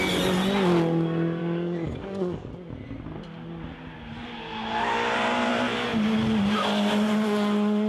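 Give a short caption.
Rally cars at full throttle on a tarmac special stage, passing one after another. Engine notes climb through the gears and drop when the driver lifts, with a few sharp pops and some tyre noise in the corners.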